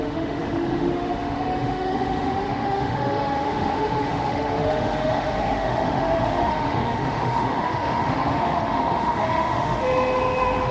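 SMRT C151A metro train heard from inside the car as it accelerates: the traction motors' whine rises in several pitches over the running rumble of the car and wheels, then levels off to steady tones in the second half.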